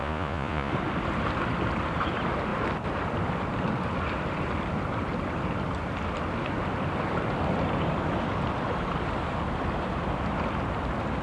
Åkrehamn, Norwegen - Norway, Akresand, beach
At the beach of Akresand on a mild windy summer day. The sound of water waves on the sandy beach and a seagull crying in the wind. In the distance a motor boat.
international sound scapes - topographic field recordings and social ambiences
28 July 2012, 13:30